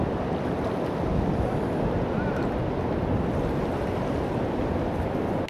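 Steady wind noise buffeting the camera microphone, mixed with the wash of surf at the shore, with no rhythm or pitch to it. It cuts off abruptly with a click near the end, leaving a much quieter hiss.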